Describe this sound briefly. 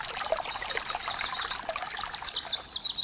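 A thin stream of water pouring from a miniature hand pump's outlet pipe and splashing into a small model pond.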